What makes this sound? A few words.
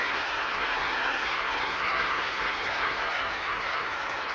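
applause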